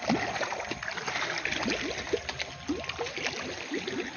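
River water in a fast current gurgling and lapping against a floating fish cage, with many small irregular bubbly plops and ticks.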